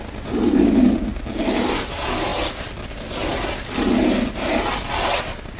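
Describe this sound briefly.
A fingertip brushing loose fine model-railroad ballast grains over the ties and rails of N scale track: a run of about eight short rubbing, scraping sweeps.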